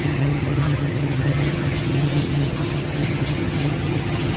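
Kebab patty frying in oil on a flat steel griddle, a steady sizzle over a low steady engine-like rumble from the street.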